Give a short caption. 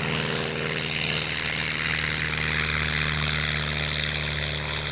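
Light propeller plane's engine running.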